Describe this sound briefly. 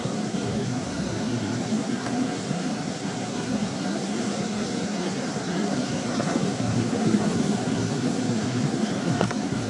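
Automatic tunnel car wash heard from inside a car.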